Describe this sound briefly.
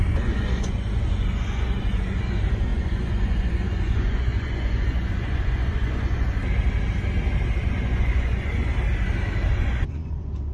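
Motorized roller machine running steadily as a felt sewer pipe liner is fed through it, a loud hum with hiss.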